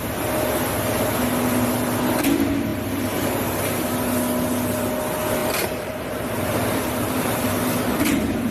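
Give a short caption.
Roll forming line with a flying shear in production.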